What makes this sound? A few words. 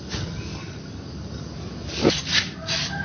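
spray can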